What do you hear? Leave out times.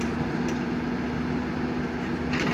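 Caterpillar hydraulic excavator's diesel engine running steadily, its drone shifting slightly as the hydraulics take load, with scattered sharp clanks and knocks as the bucket digs and moves soil.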